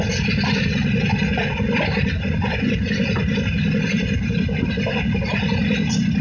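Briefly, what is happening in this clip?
Steady low rumble of a moving train heard from inside the carriage as it runs along the track.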